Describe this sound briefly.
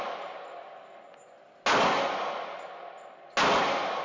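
Three gunshots fired in an indoor shooting range.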